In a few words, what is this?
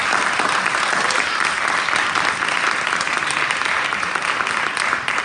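crowd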